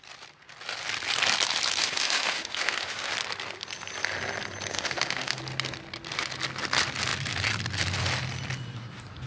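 Dry cat food rattling as it is poured from a plastic bag into a plastic bowl, the bag crinkling, then a hungry cat crunching the kibble. A low steady hum lies underneath.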